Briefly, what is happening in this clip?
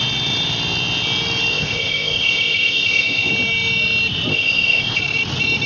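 Motorbike ride through traffic in a wedding car procession.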